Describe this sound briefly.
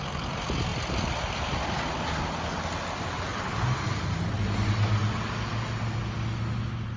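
Road traffic passing.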